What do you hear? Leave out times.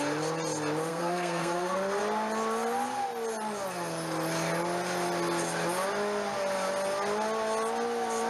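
Toyota AE86's engine heard from inside the cabin, held at high revs and rising and falling with the throttle while drifting on a wet track.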